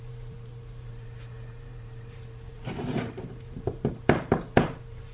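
An iPhone 4S being handled and turned over on a wooden tabletop: a short rubbing slide about two and a half seconds in, then a quick run of sharp taps and clicks of the phone against the wood. A steady low hum runs underneath.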